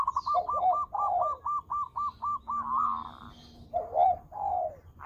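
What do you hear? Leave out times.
Zebra dove (perkutut) cooing: phrase after phrase of a fast run of short staccato notes mixed with lower, falling coos, with short pauses between phrases.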